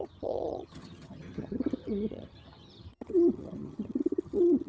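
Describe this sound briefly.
Pigeons cooing.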